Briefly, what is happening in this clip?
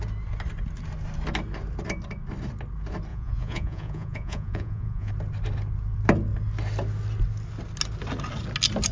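Scattered clicks, taps and clatter of hands working with tools and small parts, over a steady low mechanical hum.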